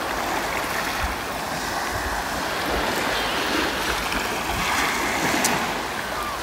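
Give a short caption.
Steady wash of wind and distant surf, with a few low bumps of wind on the microphone.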